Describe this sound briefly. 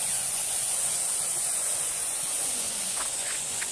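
Small waterfall's falling water making a steady, high hiss, with a few faint ticks.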